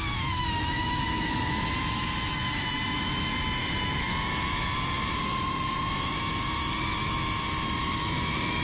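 FPV quadcopter's electric motors and propellers whining at a nearly steady pitch, heard from the onboard camera, with a low rushing noise underneath.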